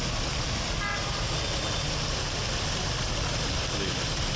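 Steady road traffic noise at a busy city roundabout, with a vehicle horn giving one short toot about half a second in.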